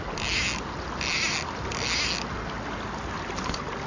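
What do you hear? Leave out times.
Shallow stream water running steadily over a rocky riffle.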